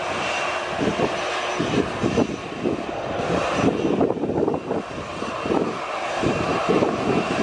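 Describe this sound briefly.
Jet engines of an Airbus A320 airliner running as it rolls along the runway.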